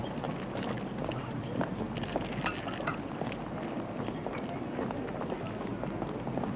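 Busy pavement crowd: many irregular footsteps and heel clicks on paving stones, with the indistinct voices of passers-by.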